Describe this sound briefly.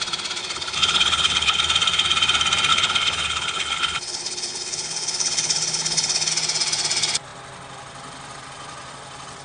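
A hollowing tool cutting the inside of a green elm bowl spinning on a wood lathe.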